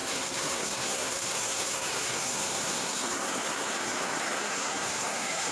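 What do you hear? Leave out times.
Sugarcane harvester working close by, chopping cane and sending it up its elevator into a trailer. The machine noise is loud and steady.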